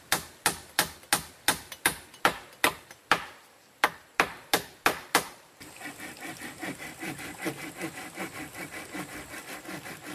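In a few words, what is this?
hand saw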